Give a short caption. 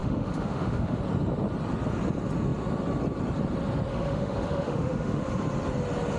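Wind rushing over the microphone during a ride on a Begode Master electric unicycle.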